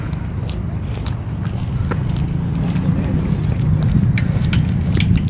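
Low, flickering rumble of wind on the phone's microphone, growing a little louder towards the end, with a few faint scattered clicks.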